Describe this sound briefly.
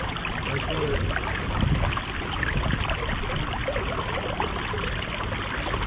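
Flowing river water: a steady rush and trickle.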